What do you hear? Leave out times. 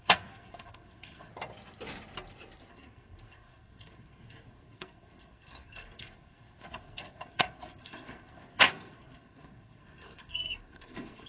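Scattered sharp clicks and knocks from the plastic nest pan and wire cage being handled.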